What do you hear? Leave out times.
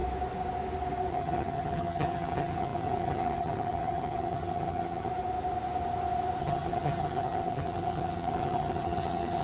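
A 185 series electric train running downhill on the Usui Pass line, heard from inside the carriage: wheels on the rails with a steady humming tone over the running noise.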